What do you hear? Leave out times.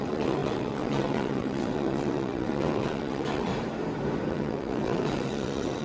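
Two New York subway trains of R46 cars accelerating out of an underground station on tracks to either side, a steady rumble of motors and wheels with a few clicks.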